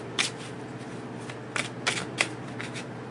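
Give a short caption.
A deck of tarot cards being shuffled by hand, packets of cards pulled from one hand into the other, giving short clusters of sharp card snaps with pauses between.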